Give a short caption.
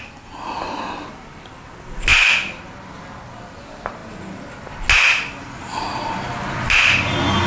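Tok sen massage: a wooden mallet striking a wooden stick held against the neck, giving sharp wooden knocks with a brief ring.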